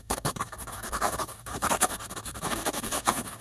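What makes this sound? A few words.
pencil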